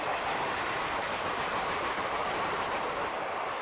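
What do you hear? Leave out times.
Indian Railways passenger coaches rushing past close by, a steady roar of wheels on rail with a clickety-clack beat over the rail joints.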